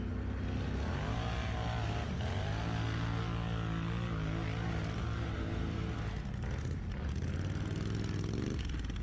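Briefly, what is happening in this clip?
ATV engine running hard off-road, its pitch rising and falling again and again as the throttle is worked.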